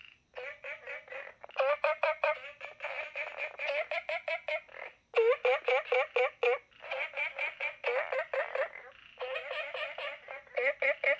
綠屋民宿, 桃米里 Taiwan - Frogs chirping
Frogs chirping, Ecological pool
Zoom H2n MS+XY
Puli Township, Nantou County, Taiwan, 11 June 2015